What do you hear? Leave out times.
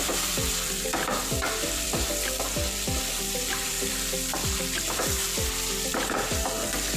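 Marinated pork tapa sizzling in a frying pan, with frequent scrapes and clicks of a metal spatula against the pan as the meat is stirred.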